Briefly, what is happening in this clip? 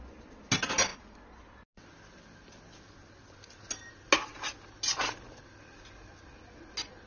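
Stainless steel pot of unripe green figs boiling in water: faint, irregular clicks and light knocks, a few at a time, over a low steady background.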